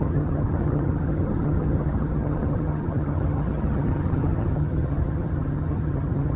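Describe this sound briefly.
Road and tyre noise inside a car's cabin at freeway speed on wet pavement: a steady low rumble.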